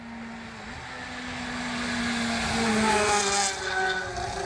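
A rally car's engine approaching at speed, growing steadily louder and revving up, loudest about three seconds in.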